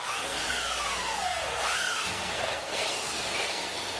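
Corded electric drill boring up into the concrete ceiling slab with a masonry bit, running under load. Its motor pitch sags and recovers several times as the bit bites.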